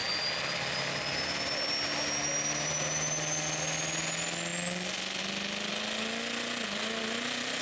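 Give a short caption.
Pro street diesel pickup truck under full throttle pulling a weighted sled.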